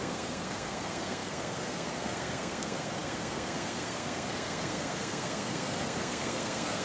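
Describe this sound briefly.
Large waterfall in monsoon flood.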